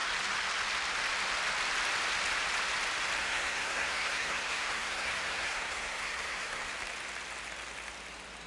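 Audience applause, steady and then gradually fading over the last few seconds.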